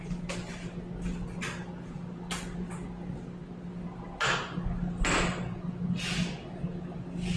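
Scattered light clicks, then two louder sharp knocks about a second apart midway, over a steady low hum; a few soft short hisses follow near the end.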